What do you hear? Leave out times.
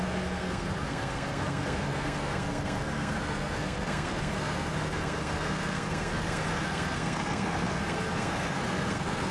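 BMW E36 M3's 3.0-litre straight-six engine heard from inside the cabin at motorway speed, over road and wind noise.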